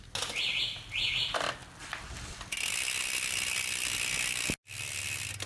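Bicycle drivetrain turned by hand: the chain running over the 9-speed rear cassette and derailleur pulleys while the freehub ratchets. It comes in two short bursts and a click, then a louder steady buzz for about two seconds that cuts off suddenly.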